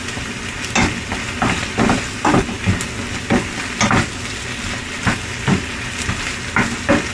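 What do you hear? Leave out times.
Wooden spatula stirring food in a nonstick frying pan.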